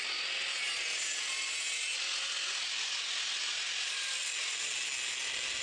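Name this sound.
angle grinder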